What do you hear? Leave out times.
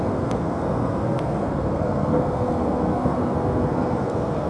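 Steady outdoor rumble of distant road traffic.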